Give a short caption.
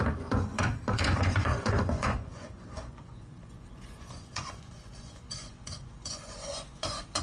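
Scrambled eggs cooking in a nonstick pan.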